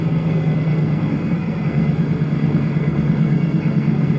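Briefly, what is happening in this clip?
GM 6.5-litre diesel V8 idling on both high-idle switches at about 1600 rpm.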